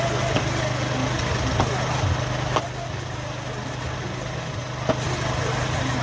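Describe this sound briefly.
A small engine runs steadily under the chatter of market voices, with short knocks of a butcher's knife cutting meat on a wooden block.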